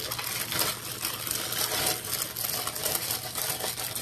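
Packaging rustling and crinkling with small irregular clicks as a boxed wax warmer is handled and worked out of its box.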